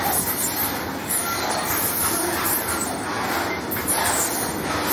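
Freight train of BTPN tank wagons rolling past on the rails: a steady noise of wagon wheels running over the track.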